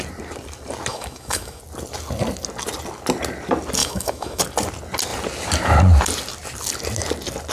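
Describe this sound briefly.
People at a table biting and chewing crisp fried food such as old-style Korean fried chicken.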